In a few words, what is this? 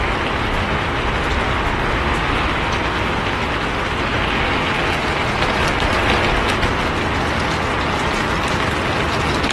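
rain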